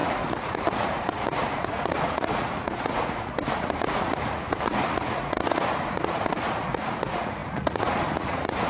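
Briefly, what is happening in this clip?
Fireworks display: a dense, unbroken run of bangs, pops and crackles from many shells and comets bursting at once, the reports overlapping so closely that they form a constant crackle.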